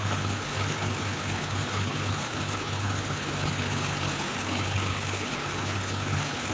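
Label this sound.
tractor engine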